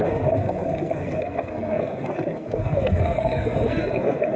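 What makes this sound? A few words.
scuba bubbles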